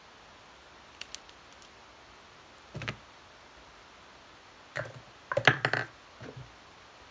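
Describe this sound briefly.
Irregular clicks and knocks of plastic slime tubs and containers being handled, picked up and set down on a tabletop.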